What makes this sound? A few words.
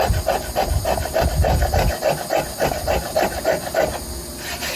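hand plane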